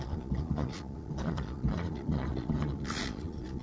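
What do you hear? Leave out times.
Lamy 2000 fine-nib fountain pen writing on dot-grid paper: faint, irregular scratches and small taps of the nib as each letter is formed.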